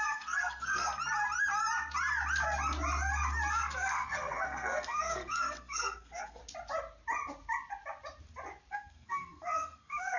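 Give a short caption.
Litter of 24-day-old beagle puppies crying in many short, high-pitched yelps and whines, several at once.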